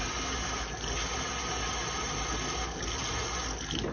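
Kitchen faucet running a steady stream of water into a sink and down the drain. The stream thins and the sound fades near the end.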